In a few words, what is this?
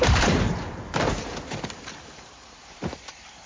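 gunfire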